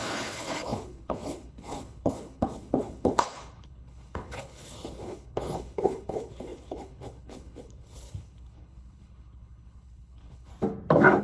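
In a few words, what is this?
scraping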